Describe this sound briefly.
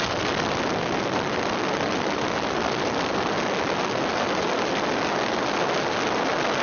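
Onboard sound of a Locost race car with a Yamaha R1 motorcycle engine at racing speed: a steady engine drone under heavy wind buffeting on the camera microphone.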